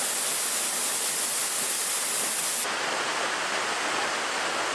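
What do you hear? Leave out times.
Steady rush of falling water from a waterfall.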